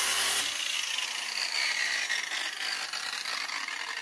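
Corded angle grinder grinding into a rusted steel carriage bolt, cutting off sharply about half a second in; the disc then whirs down in falling pitch as it coasts to a stop.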